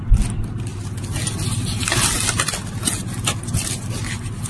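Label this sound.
plastic bag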